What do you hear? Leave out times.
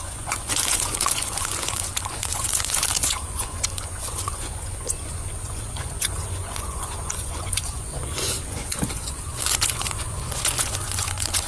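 Close-up eating: chewing with crunching, and thin plastic bags crinkling as food is picked out of them, coming in several short bursts.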